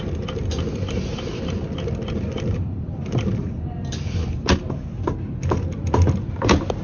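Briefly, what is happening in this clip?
Juki industrial sewing machine stitching a zipper into denim jeans in short runs, with several sharp clicks in between.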